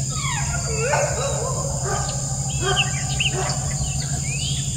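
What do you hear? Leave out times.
Mixed farm poultry calling.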